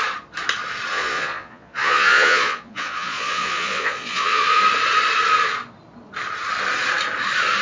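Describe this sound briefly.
Kid Galaxy toy fire truck's small brushed electric motor and original plastic gearbox whining as it drives, in about a dozen bursts with short stops between them. The pitch wavers up and down with the speed.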